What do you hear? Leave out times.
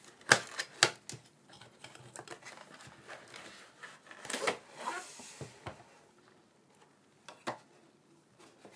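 A small cardboard box and its contents being handled and opened: scattered clicks, taps and rustles.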